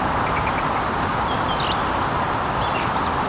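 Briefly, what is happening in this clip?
Steady outdoor background noise with small birds chirping on and off in short, high calls.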